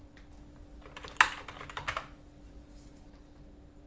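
Computer keyboard typing: scattered keystrokes, with one sharp, louder key strike about one and a half seconds in and a quick run of presses around two seconds, over a faint steady hum.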